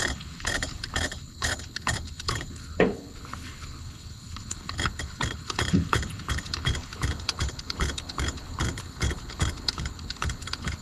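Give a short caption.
Rapid, irregular metallic clicking and clinking.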